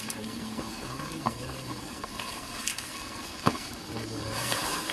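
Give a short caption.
A pot of tamarind gravy (vatha kuzhambu) boiling and bubbling as small dried vegetables are dropped into it, with scattered light clicks. The boiling noise swells louder a couple of times.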